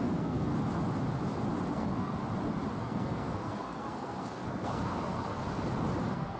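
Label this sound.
road traffic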